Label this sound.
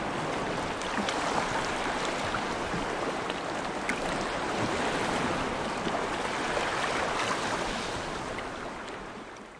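ocean waves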